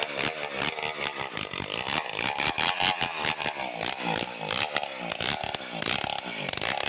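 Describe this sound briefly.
Two-stroke chainsaw running at full throttle, rip-cutting lengthwise along a squared log of madang wood to make planks.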